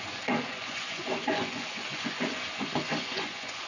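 Wooden spatula stirring and scraping tomatoes, green peas and onion masala in a non-stick kadai, with repeated short scrapes over a steady sizzle of frying in oil.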